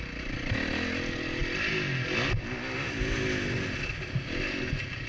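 Motocross bike engine revving up and falling back again and again as it is ridden along a dirt track, with a sharp knock about two and a half seconds in. The sound cuts off suddenly near the end.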